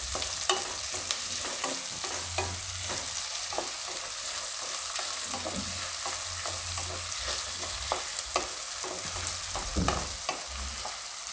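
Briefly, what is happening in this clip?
Chopped onion, garlic and ginger sizzling in hot oil in a kadhai, stirred with a spatula that scrapes and taps against the pan again and again.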